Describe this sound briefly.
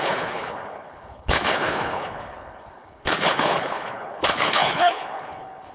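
Competition gunfire, starting with a shotgun.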